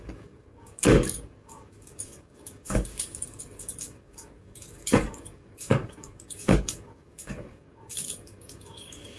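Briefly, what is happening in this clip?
Bangles clinking on a woman's wrists as she handles and shakes out cloth.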